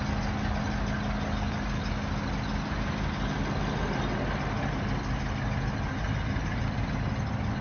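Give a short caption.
The 1955 Chevrolet Biscayne concept car's engine runs steadily as the car is driven slowly.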